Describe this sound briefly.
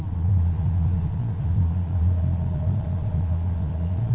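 A steady low hum, with a few faint, slowly drifting tones above it.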